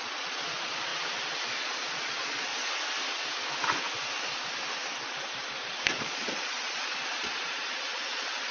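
A few small sharp clicks and taps as automotive blade fuses are pulled from an inverter's circuit board with pliers and set down on a wooden bench, the loudest about five and a half seconds in, over a steady hiss.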